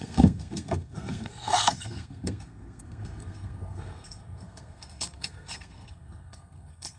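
Small metal clinks and knocks as a screw and washer are handled and pressed against a steel Unistrut channel. There is a louder knock about half a second in and a short scrape about one and a half seconds in. No driver is running.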